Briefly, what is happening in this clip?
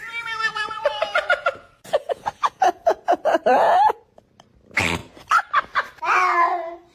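A cat making short, duck-like quacking calls, mixed with a person laughing.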